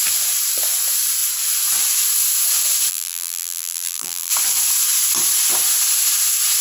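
Shredded turnip and onion sizzling in hot oil in a metal kadhai, a steady hiss, while a perforated metal spoon stirs it. A few scrapes and clinks of the spoon against the pan stand out, the sharpest about three and a half and five seconds in.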